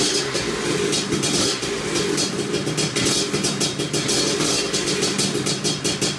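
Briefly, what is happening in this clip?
Lambretta scooter with a TS1 225 two-stroke kit engine and 30 mm Dellorto carburettor, running on its first start-up. It runs steadily.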